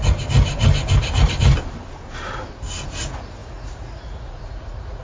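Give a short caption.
A small hand chisel scraping into a wooden knife handle, cutting an anti-slip grip pattern.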